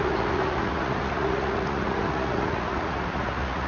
Mid-Town Belvedere, Baltimore, MD, USA - Penn Station Male/Female statue at night
In front of the Penn Station, at the Male/Female statue.
8pm on Sunday, not many people, not a busy timing, very peaceful.
Using a TASCAM DR-40.